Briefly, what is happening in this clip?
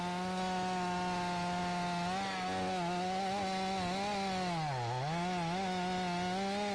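Two-stroke Husqvarna chainsaw at high revs cutting into a tree trunk, its pitch sagging and recovering again and again as the chain bogs in the wood.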